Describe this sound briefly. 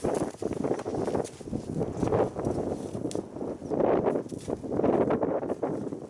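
A horse's hooves thudding and scuffing in arena sand as it walks around and lines up beside a mounting block.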